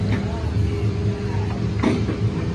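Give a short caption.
A steady low machine hum, with a few sharp metallic clicks as a homemade plier-style brake spring tool works the return spring on a heavy truck's drum brake shoe.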